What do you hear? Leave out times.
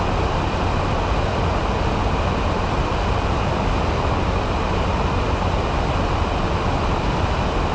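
Microlight trike in steady cruise: its engine and pusher propeller running at a constant pitch, mixed with heavy wind rush on the wing-mounted camera's microphone.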